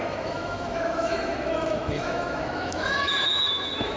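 Voices calling out in a large, echoing sports hall, over dull thumps of wrestlers' feet and hand-fighting on the mat. A sharp click comes just before a higher, held call near the end.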